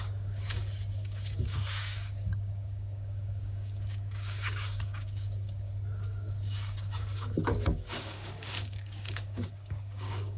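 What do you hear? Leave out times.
Paper and card rustling and light handling noises as a handmade photo book is picked up, turned in the hands and its cover opened.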